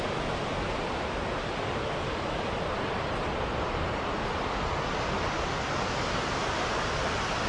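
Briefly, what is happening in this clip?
Sea surf breaking and washing up the beach, with wind rumbling on the microphone.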